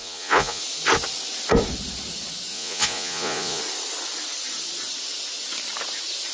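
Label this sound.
tool blows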